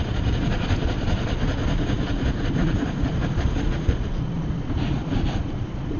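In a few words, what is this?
pencil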